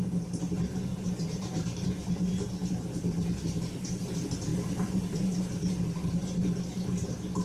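Steady low mechanical hum with a faint rattle.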